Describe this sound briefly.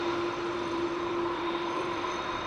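Jet engines of a Boeing 767 taxiing at low thrust.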